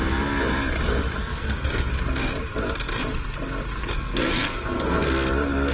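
Dirt bike engine revving up and down in quick rises and falls as it is ridden, over a steady low rumble, with a few short clatters in the second half.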